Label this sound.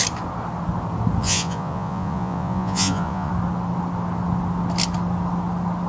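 spark plug socket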